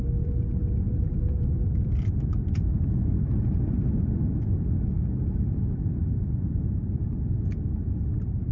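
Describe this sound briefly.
Cabin noise of an Airbus A330-200 on its landing rollout: a loud, steady rumble of engines and wheels on the runway that gradually fades as the airliner slows.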